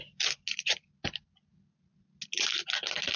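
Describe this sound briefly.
Clear plastic sticker packaging crinkling as it is handled: scattered short crackles.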